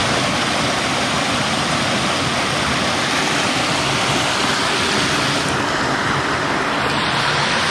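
Small creek waterfall: water rushing steadily over a short rock cascade into a clear, shallow stream.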